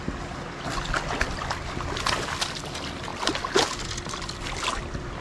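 A hooked crappie thrashing at the surface beside a kayak: a quick, irregular run of sharp splashes, mostly in the middle of the clip.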